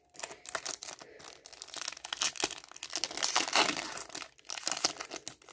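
Foil wrapper of a Yu-Gi-Oh booster pack crinkling and tearing as it is pulled open by hand, a dense crackle that starts about a third of a second in.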